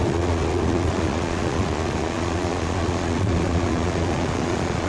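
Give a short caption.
Rushing floodwater.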